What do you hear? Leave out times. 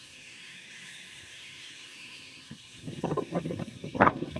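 PWM-driven electric drive motors of a small homemade robot lawnmower whining faintly with a wavering pitch as it creeps across the grass.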